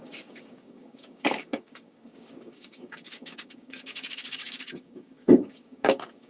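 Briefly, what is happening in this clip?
Light metallic clinks and jingling of loose header bolts being handled.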